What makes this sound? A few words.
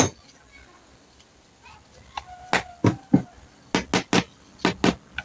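drill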